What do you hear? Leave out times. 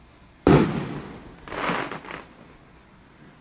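Fireworks going off.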